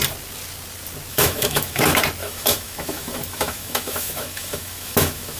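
Scattered light clicks and knocks of a metal model locomotive body shell and its chassis being handled and fitted together, with the loudest knocks about one and a half seconds in and again near the end.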